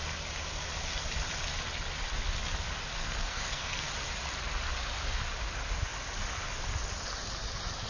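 Pond fountain jet splashing steadily into the water, a constant watery hiss with a low, uneven rumble underneath.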